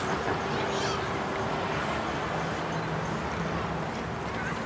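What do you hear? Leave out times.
Road traffic running steadily past a street intersection.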